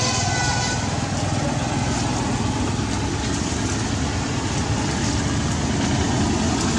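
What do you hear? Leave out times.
Steady low rumble of road traffic.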